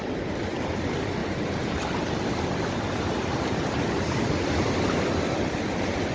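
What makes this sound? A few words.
surf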